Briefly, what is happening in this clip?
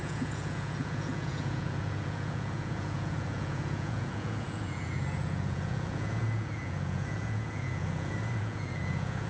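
Volvo crawler excavator's diesel engine running steadily as the machine works, a constant low drone that holds for the whole stretch.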